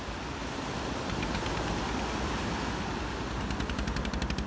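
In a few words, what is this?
surf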